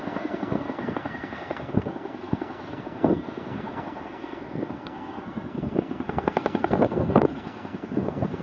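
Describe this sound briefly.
Boeing CH-47 Chinook tandem-rotor helicopter flying past, its rotors thudding and its turbines running.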